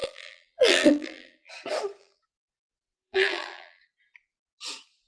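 A woman's distressed, breathy sighs and sobbing gasps, about six short bursts separated by pauses.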